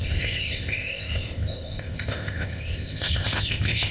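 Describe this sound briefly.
Several songbirds chirping and trilling, many short calls overlapping, over a faint steady low rumble of outdoor noise. A few light clicks stand out now and then.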